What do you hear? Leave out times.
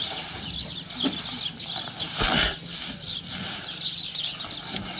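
Heavy sacks of cement thudding down as they are hauled off a pickup truck's bed and stacked: about six dull thuds at irregular intervals. Birds chirp throughout.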